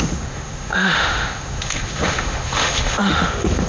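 Handling noise in a plastic kayak: scattered knocks and clicks of a fishing rod and paddle against the hull, with two slightly louder short sounds about a second in and a little after three seconds, over a low steady rumble of wind and water.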